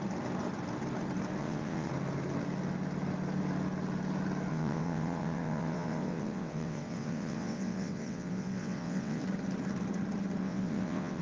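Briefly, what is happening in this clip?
Engine running on test with a prototype drive and clutch.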